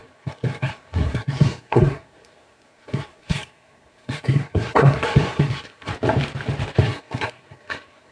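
Hands handling slit eggplants on a plate: irregular rubbing and knocking in short bursts with brief pauses between them.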